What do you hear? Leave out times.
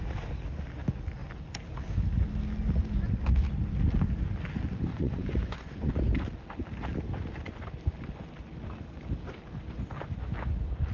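Open-air football pitch sound: low wind rumble on the microphone, with distant voices of players and coaches calling out across the field.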